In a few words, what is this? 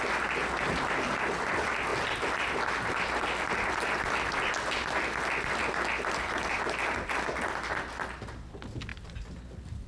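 applause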